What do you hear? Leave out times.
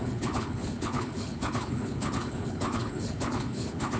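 Paper roll-to-sheet cutting machine (sheeter) running.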